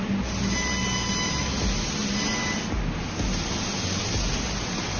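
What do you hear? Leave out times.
1.5 kW Senfeng fiber laser cutting 13 mm steel plate.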